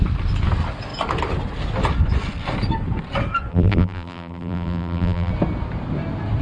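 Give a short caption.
A loaded junk-removal truck being unpacked: a mesh cargo net and plastic-wrapped load rustling as it is pulled back, with cardboard being handled and thrown and scattered knocks and clatters over a low steady rumble.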